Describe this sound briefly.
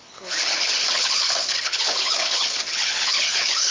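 Traxxas Rustler RC truck's brushed electric motor and drivetrain whining at a high pitch that rises and falls with the throttle. It runs in long stretches with a few short breaks where the throttle is let off.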